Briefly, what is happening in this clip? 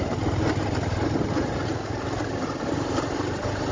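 Motorcycle engine running steadily while riding along a dirt path, with wind buffeting the microphone.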